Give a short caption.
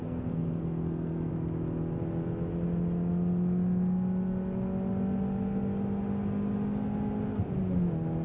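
Opel Vectra 2000's C20XE 2.0-litre 16-valve four-cylinder heard from inside the cabin.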